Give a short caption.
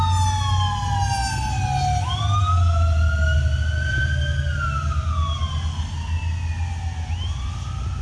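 Several emergency-vehicle sirens wailing at once, their pitches rising and falling out of step with each other.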